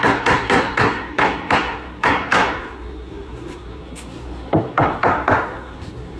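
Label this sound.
hammer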